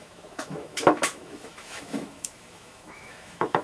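Beer being sipped from small glasses, with sharp clicks and knocks: a loud cluster about a second in, and two or three more near the end as the glasses are set down on the table.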